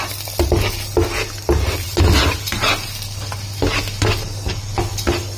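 A spatula scraping and knocking against a nonstick wok in an irregular run of strokes as beaten eggs are stirred and broken up, over a light sizzle of the eggs frying.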